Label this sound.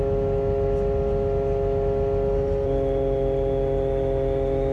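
crane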